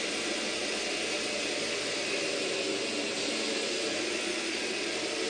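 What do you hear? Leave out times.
Kirby upright vacuum running with its carpet shampoo attachment, a steady loud motor whir as the machine is worked back and forth over the carpet.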